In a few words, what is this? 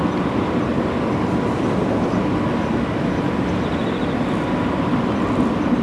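vehicle noise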